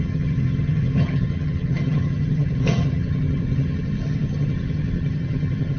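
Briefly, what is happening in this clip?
A steady low machine hum, like an engine idling, with a few sharp clicks or knocks.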